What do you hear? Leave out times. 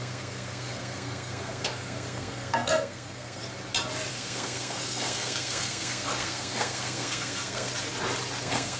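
Masala for chicken pulao frying in an aluminium pot: a steady sizzling hiss over a low hum.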